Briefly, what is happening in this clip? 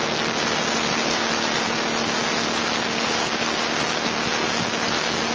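Beechcraft Bonanza A36's six-cylinder piston engine and propeller running steadily, heard from inside the cabin as a loud, even noise with a steady low hum.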